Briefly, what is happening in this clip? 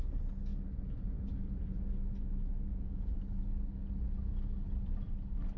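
Motorhome driving along a town street, heard from inside the cab.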